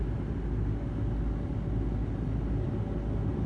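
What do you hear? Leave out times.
Dash 8-100 turboprop engines and propellers heard from inside the cabin during taxi.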